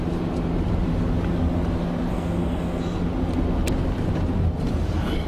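Car engine running steadily under way with tyre and road rumble on an unpaved road, heard from inside the cabin. A single sharp click about three and a half seconds in.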